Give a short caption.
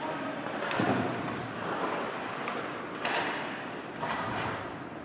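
Ice hockey game in a rink: a steady scrape and hiss of skates on the ice, broken by several sharp knocks of sticks and puck against the ice and boards, with faint voices in the echoing arena.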